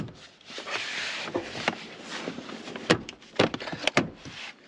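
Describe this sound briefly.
Plastic interior sill trim in a Jeep Wrangler JL being pushed and worked back into place by hand: rubbing and scraping of plastic, broken by a string of sharp clicks and knocks as the trim clips snap in.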